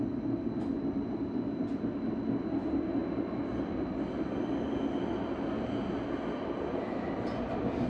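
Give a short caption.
Bybanen Stadler Variobahn light-rail tram heard from inside the passenger car.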